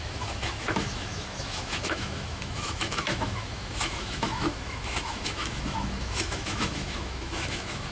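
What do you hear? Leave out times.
Kitchen knife slicing cooked sausage on a plastic cutting board.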